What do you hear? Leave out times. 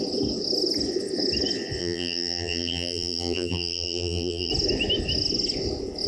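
Night chorus of crickets and other insects chirping in a steady, evenly pulsing rhythm, with faster trilling calls mixed in over a low, steady background hum.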